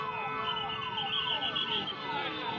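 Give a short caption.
Crowd voices.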